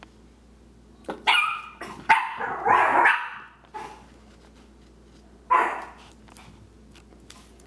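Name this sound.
dog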